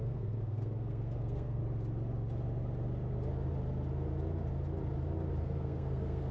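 Honda Pioneer side-by-side's engine running steadily at cruising speed, a constant low drone.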